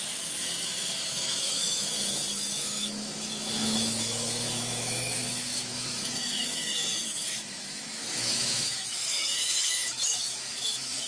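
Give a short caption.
Electric angle grinder with an abrasive disc grinding welded joints on a square steel tube frame: a continuous high, hissing scrape of disc on metal that rises and falls as the pressure changes.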